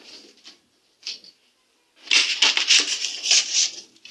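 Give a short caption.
Thin plastic panels of a DIY cube storage cabinet being handled and set in place.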